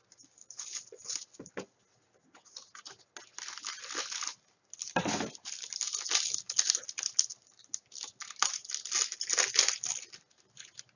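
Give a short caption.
Plastic wrapping on a sealed trading-card box and pack being torn open and crinkled by hand, in irregular crackling bursts.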